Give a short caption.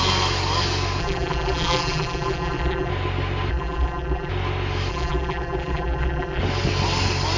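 A John Deere 540E skidder's diesel engine idles steadily, heard from inside the cab. Over it, a chainsaw runs in the distance, its pitch rising and falling as the tree is topped.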